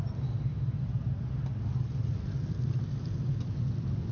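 Steady low rumble of roadside street traffic.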